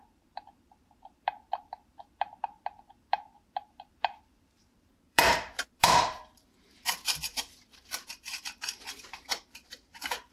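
A run of sharp metallic clicks, about three a second, each with a short ping, from the spring-loaded bulb contact prong of an old steel railroad lantern being pressed and let snap back. About five and a half seconds in come two loud rasping scrapes, then a busy stretch of metal scraping and clinking as a tool works inside the rusty lantern body.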